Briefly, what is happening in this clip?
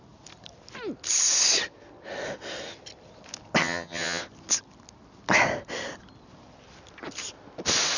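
A man breathing hard through a set of barbell Jefferson curls.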